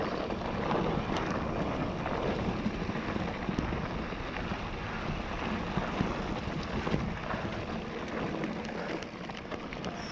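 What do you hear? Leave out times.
Wind rushing over the camera microphone and tyres running over a dry dirt trail as an electric mountain bike rolls downhill, with the bike rattling and ticking over small bumps throughout.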